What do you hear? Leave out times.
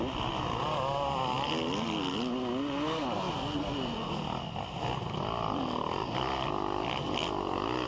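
Dirt bike engine revving up and down over and over as it is ridden hard on rough ground, with other dirt bikes running close by.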